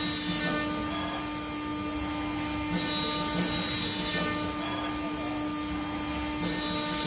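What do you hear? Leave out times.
CNC router spindle cutting MDF with a small bit: a steady whine.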